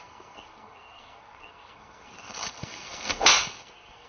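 PXG Black Ops driver swung at a teed golf ball: a rising swish through the air, then a sharp crack as the clubface strikes the ball about three and a half seconds in.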